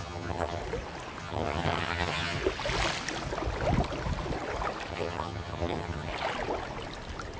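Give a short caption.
Shallow sea water sloshing and lapping, an uneven splashy wash of water sound.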